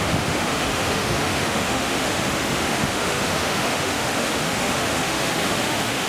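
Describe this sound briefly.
Storm floodwater rushing in a steady, unbroken torrent, swollen by days of torrential rain.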